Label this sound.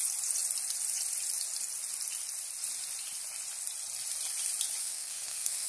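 frying oil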